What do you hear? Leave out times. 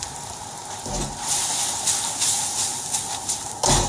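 Sliced peppers and onions in salsa sauce sizzling in a steel wok as it is shaken and tossed on the gas hob.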